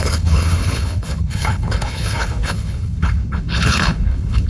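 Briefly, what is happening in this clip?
Light scraping, rubbing and small clicks, irregular and close, as of small parts being worked by hand, over a low steady hum.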